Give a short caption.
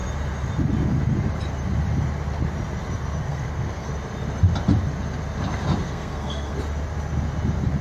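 Heavy diesel engines of a Tata Hitachi 470 hydraulic excavator and a Volvo dump truck running steadily with a low rumble as rock is loaded.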